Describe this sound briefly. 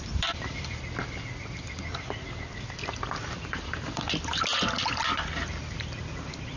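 Water in a metal basin sloshing and dripping as hands rub a softshell turtle's shell and underside.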